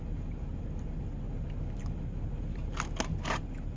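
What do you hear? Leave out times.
Chewing, with a plastic fork clicking and scraping against food a few times, over a steady low rumble inside a van's cabin.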